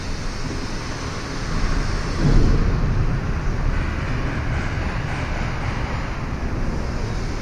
next to Guggenheim Bilbao - next to Guggenheim Bilbao (schuettelgrat)
next to Guggenheim Bilbao, under the motorway at noon
Bilbao, Spain, 23 August 2010